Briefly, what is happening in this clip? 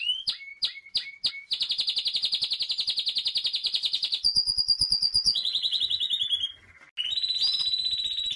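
Domestic canaries singing: long, fast trills of repeated notes and runs of quick sweeping chirps.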